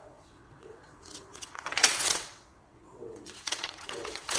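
Paper pages of a spiral notebook rustling as it is handled, in short crinkling bursts, the loudest about two seconds in.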